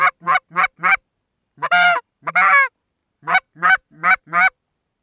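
Hand-held goose call blown close by: a quick run of short, loud honks, each breaking from a low note up to a higher one, two longer drawn-out notes about two seconds in, then four more honks before it stops.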